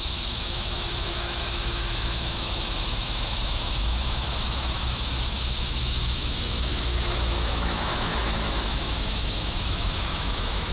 Ln., Sec. Jiulong, Zhongxing Rd., Longtan Dist. - Cicadas and Traffic sound
Cicadas and Traffic sound, Birds sound